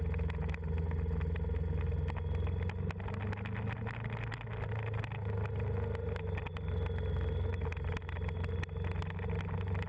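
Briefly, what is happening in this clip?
Yamaha VMAX 1700's V4 engine running as the motorcycle rides a winding mountain road.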